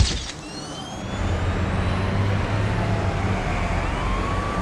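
Outdoor city ambience: a steady low hum of distant traffic with some wind, broken just after the start by one sharp click. From about four seconds in, a faint high tone rises and then holds.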